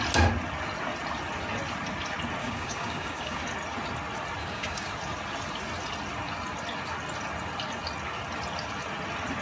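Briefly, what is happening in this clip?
Primus P6 commercial front-loading washing machine tumbling its load, with water splashing in the turning drum.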